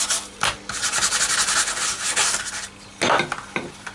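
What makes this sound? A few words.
cloth rubbing leather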